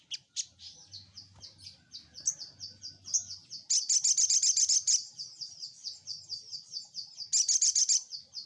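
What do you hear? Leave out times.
Sogok ontong songbird singing.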